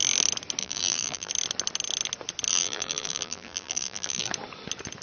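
Fishing reel clicking in a fast, uneven run of small ticks as a hooked pike is reeled in, easing off a little near the end.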